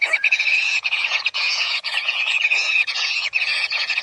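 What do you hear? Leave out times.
Kingfisher nestlings in the nest keeping up a continuous, rapid, buzzing begging call.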